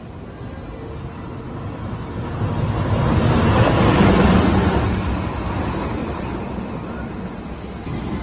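Empty test train on the Loch Ness Monster, an Arrow steel looping roller coaster, rumbling along its track. The rumble swells to its loudest about three and a half seconds in, then eases off as the train runs away through the trees. Near the end a few short, high gliding squeals rise over the rumble.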